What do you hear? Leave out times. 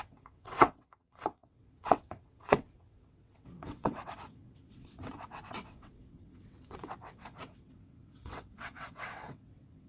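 Kitchen knife dicing a raw potato on a wooden cutting board.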